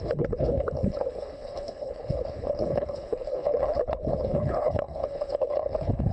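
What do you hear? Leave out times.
Muffled underwater noise picked up through a waterproof camera housing: water movement with irregular low thumps and knocks as the camera and spear gear are handled, over a steady hum.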